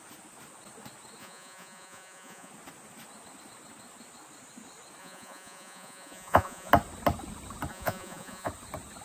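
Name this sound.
chopping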